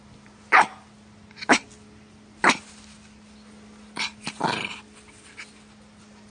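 Small long-haired, flat-faced dog barking: three sharp single barks about a second apart, then a quicker, softer cluster of barks about four seconds in, and one last faint bark near the end.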